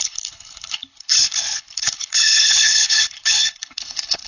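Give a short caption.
Plastic charger and battery casings being taken apart by hand with Torx screwdrivers.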